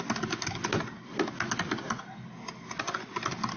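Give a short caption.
Typing on a computer keyboard: irregular key clicks as a line of code is typed.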